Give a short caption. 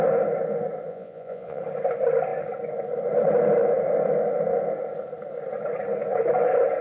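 Radio-drama vocal effect of an invisible beast moaning and sobbing as it struggles.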